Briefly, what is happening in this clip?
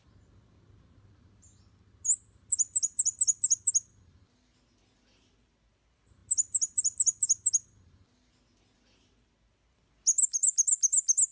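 Flowerpecker singing.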